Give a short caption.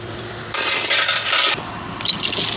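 Steel chains and hooks clinking and clanking on a heavy-haul trailer deck, in a run of irregular sharp metallic hits and jingles. A truck engine idles steadily underneath.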